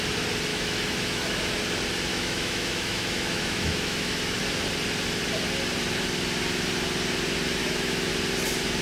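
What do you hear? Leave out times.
Interior of a K-set double-deck electric train carriage: the train rolls to a stop and stands at a platform.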